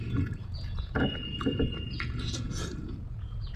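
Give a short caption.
Close-miked chewing and wet mouth smacks of a person eating by hand.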